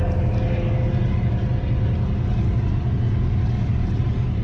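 Motorboat engine running steadily: a continuous low drone with a constant hum above it.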